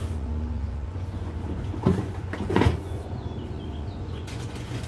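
Items being handled and moved about in a shipping box: two short knocks with packaging rustle about two and three seconds in, over a low steady background hum.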